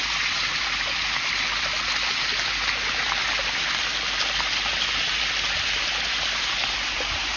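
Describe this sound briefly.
A thin stream of water running and splashing down the sloping concrete face of a dam: a steady rushing trickle.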